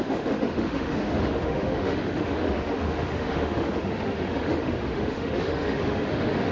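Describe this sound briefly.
Freight train cars rolling past a level crossing: a steady loud rumble with wheels clacking over the rail joints.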